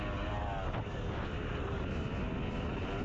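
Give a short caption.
Yamaha YZ250 two-stroke motocross bike's engine revving hard, its pitch climbing in repeated rising sweeps over a loud, steady rush of noise.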